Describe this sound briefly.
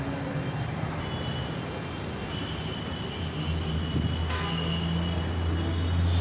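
Steady outdoor background din, mostly distant traffic.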